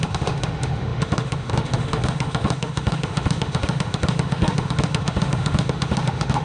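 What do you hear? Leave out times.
Speed bag being worked with fast, steady punches.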